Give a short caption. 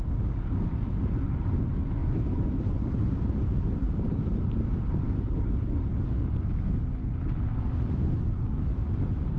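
Wind rushing over the microphone of a moving mountain bike, mixed with the hum of its knobby tyres rolling on asphalt.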